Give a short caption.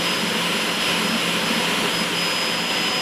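Homemade combuster-fed turbocharger running like a small jet engine: a loud, steady rush with a high, constant turbine whistle over it. It is being fuelled through a single fuel injector during a fuel-flow test.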